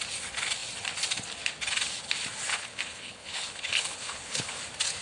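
Scissors cutting through folded newspaper in a run of short snips, with the paper rustling and crinkling as it is turned along the curve.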